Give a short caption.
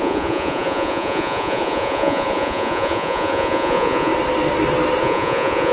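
Steady machine hum of a jewelry laser welding machine running, with a held tone over fan-like noise.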